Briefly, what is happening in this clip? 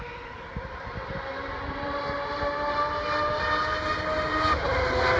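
High-revving racing car engine screaming at a high pitch as the car laps the circuit.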